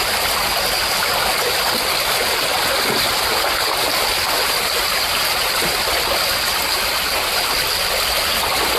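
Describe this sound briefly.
Shallow gravel creek running steadily.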